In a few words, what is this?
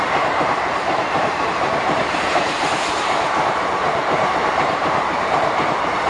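train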